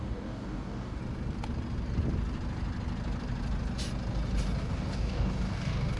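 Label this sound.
road traffic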